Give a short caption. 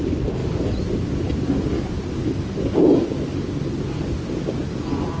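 Open heathland ambience from a summer early morning.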